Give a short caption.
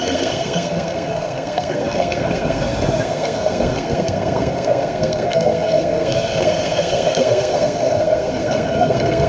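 Underwater sound picked up by a diving camera: a steady watery rush and gurgle.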